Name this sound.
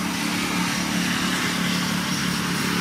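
motor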